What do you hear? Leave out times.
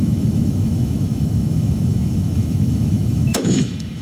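A single rifle shot from a Swiss K-31 firing 7.5×55mm GP11 service ammunition.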